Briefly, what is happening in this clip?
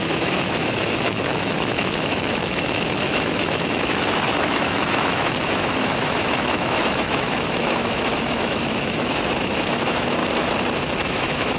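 Suzuki GSX-R 1000 K4's inline-four engine running at road speed under heavy wind rush, its note falling slowly as the bike rolls off.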